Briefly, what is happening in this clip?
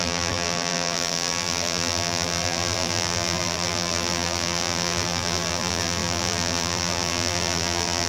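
Homemade sawmill bandsaw ripping a mahogany log lengthwise into boards. The machine runs loud and steady, a high hiss over a hum.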